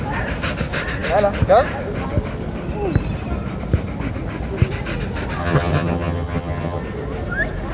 Palace Park, Am Schloßpark, Berlin, Germany - 2 days of Covid-19 lockdown: park in bright sun, biting cold
2 days after the Covid-19 restriction have banned meetings of more than 2 people, except families living together. Gone are the large groups of teenagers and 20 somethings socializing. Now it's single people huddled against the wind or mum/dad kicking a football with a young son (no daughters to be seen). But maybe this is partly because it's so cold. Birds are singing less than a few days ago. And during recording no planes flew overhead (the park is directly below the Tegel flight path and normally one passes every 3 or 4 minutes).
Deutschland